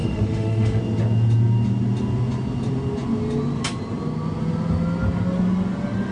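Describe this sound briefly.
Electric tram running on street track, heard from inside.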